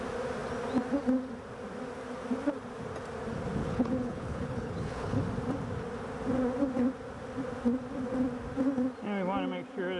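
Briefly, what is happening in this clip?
Loud, continuous buzzing of a large mass of Africanized honey bees swarming over an opened hive. The drone wavers as individual bees pass close by.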